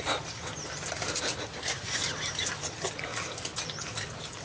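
Long-tailed macaques eating at close range: quick, irregular wet clicks of chewing and lip-smacking, with a few faint, short high chirps.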